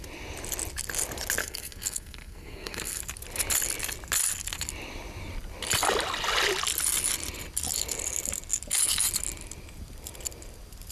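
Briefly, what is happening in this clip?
Handling noise from releasing a caught bass and holding up the crankbait: scattered sharp clicks and clinks from the lure's treble hooks and rattles, with splashes and sloshes of water at the boat's side.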